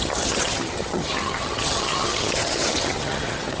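Liquid nitrogen splashed onto a hard floor, hissing faintly as it boils off into gas.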